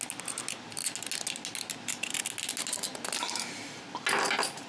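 Small metal hook pick scraping and clicking around the inner threads of a 3D-printed plastic cap, cleaning out threads that bind and won't let the cap thread on. It makes a quick run of small clicks and scrapes, then a louder clatter a little over four seconds in.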